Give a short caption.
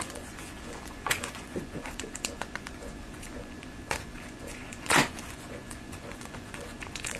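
Plastic toy packaging being cut, torn open and crinkled by hand as a Shopkins Chef Club jar and its blind bags are unwrapped. First come a few separate sharp clicks.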